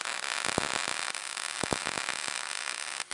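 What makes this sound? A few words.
MIG welder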